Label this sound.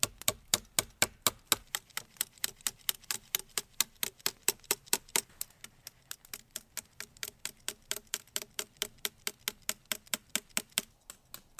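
knocking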